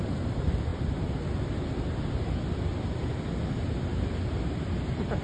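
Steady, deep rush of turbulent water from the Rhine Falls and the churning river around the boat, with wind buffeting the microphone.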